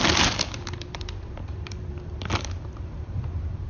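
Clear plastic wrapping crinkling as it is handled around a plastic plate: a burst at the start, scattered light clicks, and another brief crinkle about two and a half seconds in.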